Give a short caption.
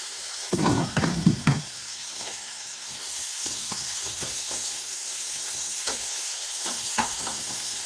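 Onions sizzling as they fry in oil in a stainless steel pot, just starting to brown, with a spatula stirring and scraping against the pot.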